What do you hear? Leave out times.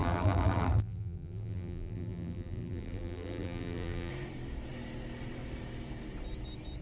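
Toyota 4Runner's 4.7-litre V8 revving hard with the tyres spinning in sand, close and loud under a dense rush of noise.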